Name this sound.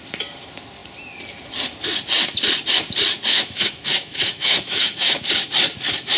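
bow saw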